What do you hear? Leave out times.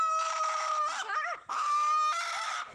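Rooster calling loudly, held close to the microphone.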